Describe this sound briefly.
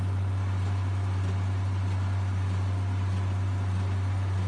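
International Harvester tractor engine running at a steady speed under way, a constant loud low drone heard from the driver's seat.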